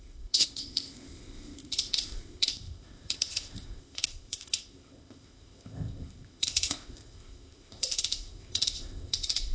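Copal 225 flip clock mechanism turned by hand, its plastic number flaps dropping in short bursts of quick clicks as the minutes run forward, with the ratcheting of the mechanism's slip clutch.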